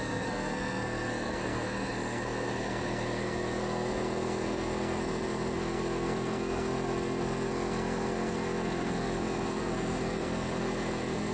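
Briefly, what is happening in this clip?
Kawasaki Ninja 300's parallel-twin engine running under way at a fairly steady speed, its note drifting slowly up and down, over a steady rush of road and wind noise.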